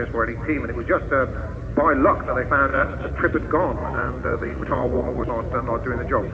Silverstone Circuit, Towcester, United Kingdom - World Superbikes 2003 ... Super Pole
World Superbikes 2003 ... Super Pole ... one point stereo mic to minidisk ...
June 2003